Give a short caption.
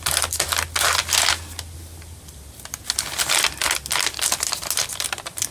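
Paper scraps rustling, crinkling and tearing in irregular spells as they are handled, glued with a glue stick and pressed flat onto notebook pages by hand.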